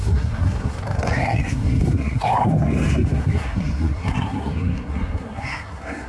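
A Boston Terrier and a Boxer puppy growling in play as they tug over a rope toy, with a few short higher-pitched growls mixed in; loudest about two and a half seconds in.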